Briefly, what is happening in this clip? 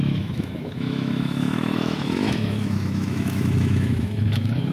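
Small pit-size dirt bike engine running as it is ridden around a dirt track, its pitch rising and falling with the throttle.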